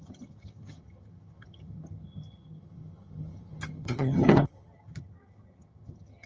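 Metal spoon stirring a thick marinade in a glass bowl, with light clicks of the spoon against the glass. Just past three and a half seconds in comes a louder rushing scrape of about half a second that builds and stops suddenly. Near the end a gloved hand squishes the mixture.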